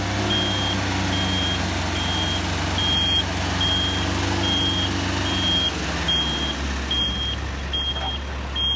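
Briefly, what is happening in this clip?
Diesel engines running under load, the engine note rising and falling as the Mitsubishi J44 jeep's 4DR5 diesel tows a Bomag road roller on a strap.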